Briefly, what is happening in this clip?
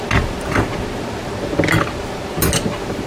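Small metal parts of a disassembled baitcasting reel clicking and tapping as shim washers are fitted and a small screwdriver works against the frame.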